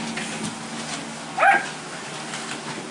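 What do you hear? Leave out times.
Toy doll stroller's small plastic wheels rolling and knocking over a tile floor, with scattered clicks.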